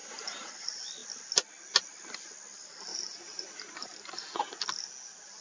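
Insects chirping in a steady, high-pitched chorus. About one and a half seconds in come two sharp clicks, under half a second apart.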